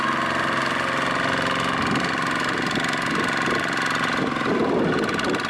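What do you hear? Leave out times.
Kubota RT140 single-cylinder diesel engine of a two-wheel power tiller running under load as it drags a loaded trailer through sticky mud.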